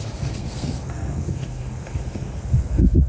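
Clamp mount for a GPS unit being tightened onto a car dashboard: quiet handling with a few faint clicks, then a quick run of low knocks about three seconds in.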